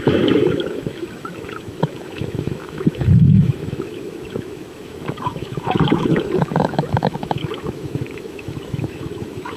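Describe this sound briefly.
Muffled underwater water noise as heard by a submerged camera.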